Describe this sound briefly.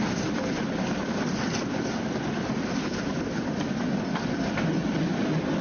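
An articulated Tatra tram passing close by on its rails, a steady rumble with clicks from the wheels on the track.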